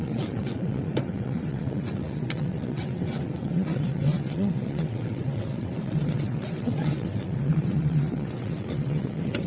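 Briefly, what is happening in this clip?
Car driving along snow-packed streets, heard from inside the cabin: a steady low rumble of engine and tyres.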